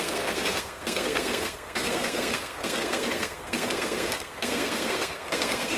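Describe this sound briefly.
Passenger coaches of an Indian Railways train passing at high speed, the wheels clattering over the track.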